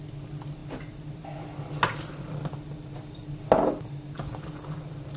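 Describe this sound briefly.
Glass beer bottle and plastic funnel being handled while beer is poured into a plastic bottle.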